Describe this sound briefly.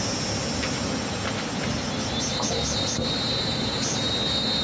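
High-pitched insect trilling over a steady hiss of water, such as rain or running floodwater.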